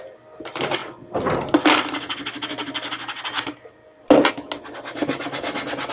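A plastic squeegee scraping fast over transfer tape on a plastic pail, burnishing a vinyl decal down. The scratching comes in two spells, with a sharp knock about four seconds in.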